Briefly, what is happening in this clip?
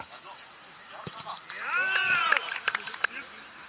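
Footballers shouting to one another on an outdoor pitch.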